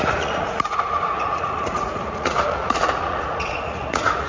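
Sharp pops of pickleball paddles striking a plastic pickleball, with the ball bouncing on the court, about six times in a rally over a steady background hum.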